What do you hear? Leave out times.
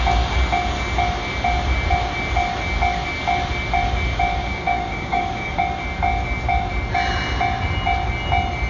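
Japanese level-crossing warning bells ring steadily as a Keihin-Tohoku Line E233-series electric commuter train approaches.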